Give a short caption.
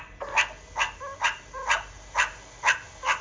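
Meerkats calling.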